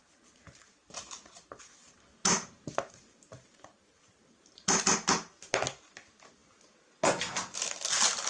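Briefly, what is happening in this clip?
Spatula scraping and tapping against a mixing bowl as cake batter is scraped out into a cake tin, in scattered short scrapes and clicks.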